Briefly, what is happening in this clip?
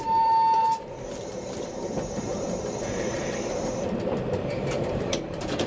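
Tram running along its track with a steady rumble.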